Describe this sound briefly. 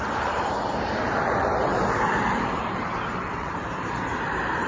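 Cars passing one at a time on the street, the sound of each swelling and fading away, over a steady low traffic rumble.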